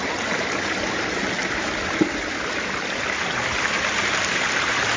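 Shallow stream water pouring steadily over a low rock ledge. A single short knock sounds about two seconds in.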